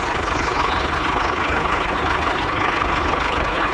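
Miniature model tractor's engine running steadily with a fast, even chugging as it drives.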